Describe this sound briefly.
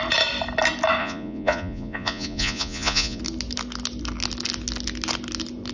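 Plastic candy wrappers crinkling and tearing as a lollipop and twist-wrapped sweets are unwrapped by hand.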